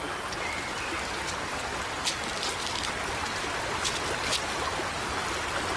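Shallow woodland stream flowing steadily over stones, with a few light ticks near the middle.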